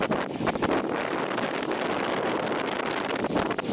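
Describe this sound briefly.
Strong wind buffeting the microphone, with small waves washing onto a sandy shore underneath.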